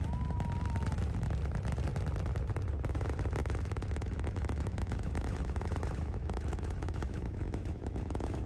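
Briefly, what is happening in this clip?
Artemis I Space Launch System rocket in ascent, its two solid rocket boosters and four RS-25 engines making a deep, continuous rumbling roar. Dense crackling runs through it and grows sharper and more distinct in the later part.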